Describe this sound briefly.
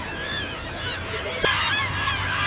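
A flock of birds calling.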